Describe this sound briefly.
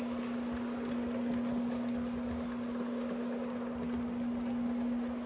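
Electric carpet-cleaning floor machine running: a steady motor hum over a low, uneven rumble as its round pad works the carpet.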